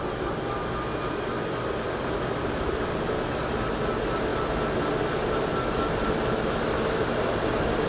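Edison Model 224528 stamped-motor spinner ceiling fan spinning up after being switched on: a steady rush of moving air with a faint motor whine that rises slowly in pitch, the whole growing gradually louder.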